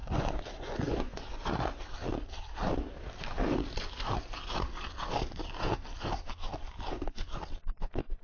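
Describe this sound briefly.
Soft crushed ice crunching close to the microphone as it is bitten and chewed in big mouthfuls, and as handfuls are grabbed and packed by gloved hands. It is a dense run of crunches with a few brief lulls.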